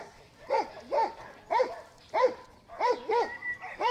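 Dog barking repeatedly, about two sharp barks a second.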